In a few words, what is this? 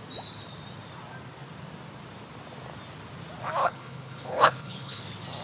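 birds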